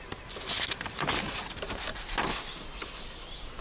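Sheets of paper on a lectern being handled and turned close to the microphone: a few short, sharp rustles about a second in, the loudest among them, and another near two and a half seconds.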